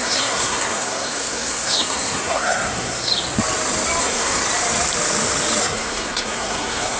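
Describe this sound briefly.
Steady background noise of an open-air roadside eatery.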